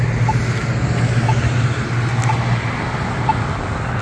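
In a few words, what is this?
crosswalk button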